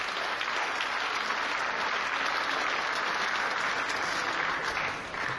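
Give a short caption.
Concert-hall audience applauding steadily, with sharp individual claps close to the microphone standing out.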